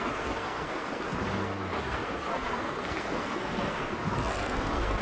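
Steady wind and sea noise by the water, with wind rushing on the microphone.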